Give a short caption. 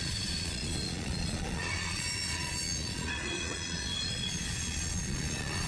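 Freight train's boxcars rolling past at a level crossing: a steady low rumble of wheels on rail, with high-pitched wheel squeal ringing over it.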